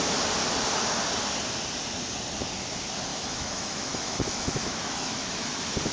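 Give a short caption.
Ocean surf breaking and washing up a sandy beach.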